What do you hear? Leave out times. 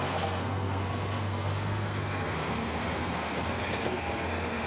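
Heavy diesel construction equipment running.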